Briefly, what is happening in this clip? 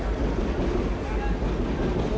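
Paris Métro train passing on the elevated viaduct overhead, a steady low rumble.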